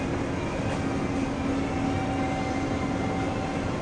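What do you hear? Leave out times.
Steady low drone of the car ferry Tokiwa Maru's engines heard inside the passenger cabin while under way, with a couple of steady low hum tones.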